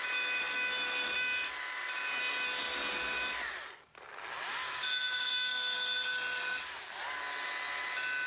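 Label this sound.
chainsaw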